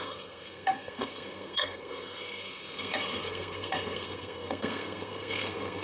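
Metal spatula stirring mutton curry in a metal pot, scraping and knocking against the pot about once a second, over a steady sizzle of the frying masala.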